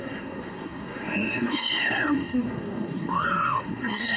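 Young kittens meowing: about four thin, high-pitched meows, each rising and then falling in pitch.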